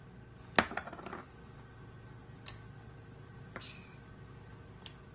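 Small plastic toy bowls and cups knocking together as they are handled: one sharp clack about a second in with a brief rattle after it, then a few lighter clicks spread through the rest.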